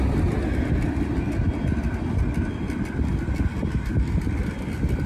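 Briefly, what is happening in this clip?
Low rumble of wind buffeting the microphone and road noise from a vehicle moving along a road at night.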